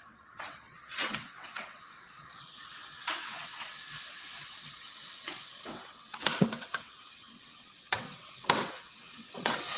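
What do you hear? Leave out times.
Metal ladle stirring in an aluminium pot and scraping against a metal tray, with many irregular clinks and knocks as pumpkin chunks are pushed off the tray into the simmering broth, over a steady faint hiss.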